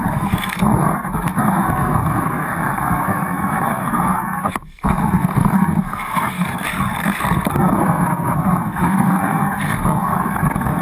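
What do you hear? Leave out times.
Skiing noise heard through a GoPro Hero2 camera: a continuous loud rush of wind over the camera and skis running on snow.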